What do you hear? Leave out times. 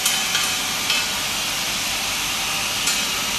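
Accura TCI pharmaceutical machine running on big flat tablets: a steady mechanical hiss with the tablets clicking and clattering irregularly throughout.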